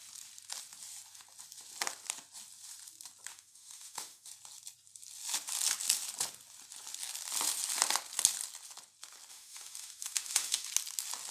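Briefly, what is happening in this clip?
Plastic bubble wrap crinkling and crackling in the hands as a parcel wrapped in it and brown packing tape is pulled open.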